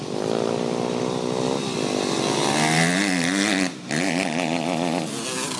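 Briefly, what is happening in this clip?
Off-road motorcycle engine being ridden hard, its pitch rising and falling again and again as the throttle opens and closes through the gears.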